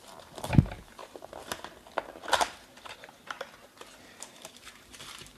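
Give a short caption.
Plastic shrink wrap crinkling and tearing as a trading-card box is unwrapped and opened by hand, in irregular rustling bursts.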